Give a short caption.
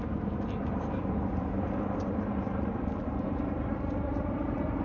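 Medevac helicopter approaching in flight.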